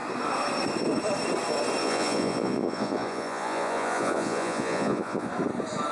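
First Great Western HST (InterCity 125) passing slowly, its Mark 3 coaches' wheels rumbling and clicking irregularly over the track. A thin, steady high whine sounds through the first half.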